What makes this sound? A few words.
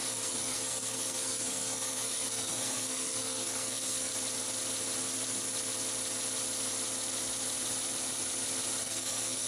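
lathe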